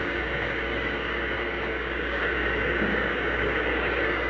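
Steady machinery noise on a gunite job site: a low hum under an even hiss, with no separate knocks or strokes.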